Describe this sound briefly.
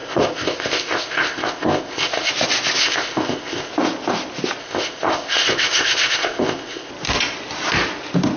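Raw chicken wings and tenders being shaken in flour inside a lidded plastic bowl.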